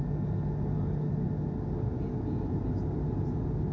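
Airbus A220-300 cabin noise in the climb after takeoff: its Pratt & Whitney PW1500G geared turbofans and the airflow make a steady drone with a low hum, heard from a window seat over the wing.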